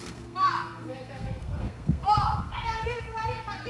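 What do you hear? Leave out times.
Children and teenagers shouting and calling out to each other during a backyard ball game, with laughter and a few sharp knocks, over a low steady hum.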